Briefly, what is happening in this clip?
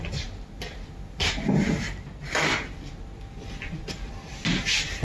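Handling noise from a phone being moved: scattered small knocks and clicks.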